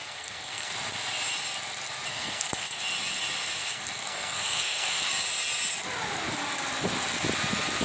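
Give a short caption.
Stick (arc) welding on a steel frame: the electrode's arc crackling and sizzling steadily, stopping and restarting a few times.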